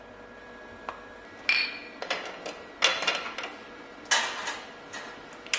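A run of sharp metal clanks and clinks from an espresso portafilter being handled and locked into the group head of a commercial espresso machine, with a small glass set down on the steel drip-tray grate. The knocks start about half a second in and come in clusters, the last sharp one near the end.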